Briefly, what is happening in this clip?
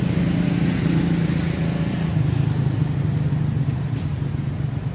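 An engine running steadily with a low, even hum.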